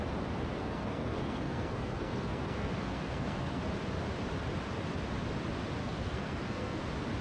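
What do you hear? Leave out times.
Beas River's fast white-water rapids rushing over boulders: a loud, steady wash of water.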